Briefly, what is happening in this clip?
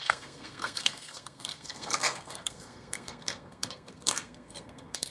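Aluminium foil tape being handled and applied.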